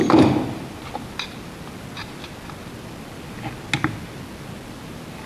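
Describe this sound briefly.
A few faint, scattered metal clicks from a screwdriver unscrewing the main jet from a slide-valve motorcycle carburetor.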